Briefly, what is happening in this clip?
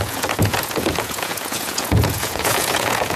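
Heavy rain falling steadily, a dense hiss of countless drops.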